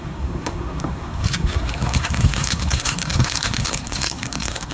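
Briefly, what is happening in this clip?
Small plastic zip-lock bags of enamel pins crinkling and rustling as they are handled and shuffled, in an irregular run of crackles.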